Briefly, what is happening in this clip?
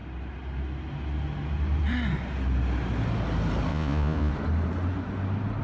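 City street traffic: motor vehicles passing.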